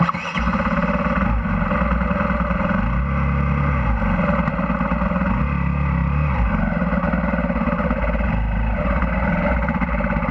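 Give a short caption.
Husqvarna TE 250 enduro motorcycle engine running under a rider, its pitch rising and falling again and again with the throttle.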